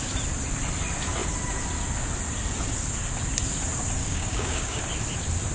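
Steady high-pitched insect chorus droning without a break over a low outdoor rumble, with one light tick about three and a half seconds in.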